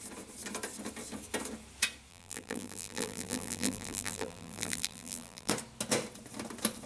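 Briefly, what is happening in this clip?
Scattered clicks and light metallic clatter from hands handling the screws and sheet-metal case of a plasma cutter.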